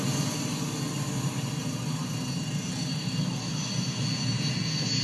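Truck engine starting and running with a steady low rumble, heard from a TV's speaker with a steady hiss over it.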